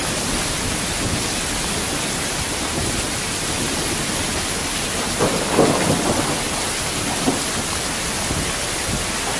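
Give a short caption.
Heavy rain falling steadily, with thunder.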